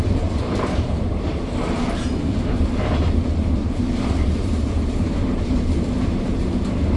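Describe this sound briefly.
Historic wood-bodied electric tram running on its rails, heard from inside the car: a steady low rumble with a constant hum, and a few short clicks and knocks from the running gear now and then.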